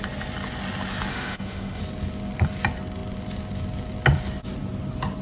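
Fried rice being stirred in a nonstick frying pan with a silicone spatula and a spoon: soft scraping of the rice with about half a dozen light knocks of the utensils against the pan, the loudest a little before four and a half seconds in. A faint patter early on fits salt being sprinkled over the rice.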